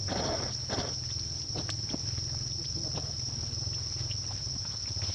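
Outdoor ambience: a steady high-pitched insect drone, with rustling in dry leaves in the first second or so and a few light clicks after.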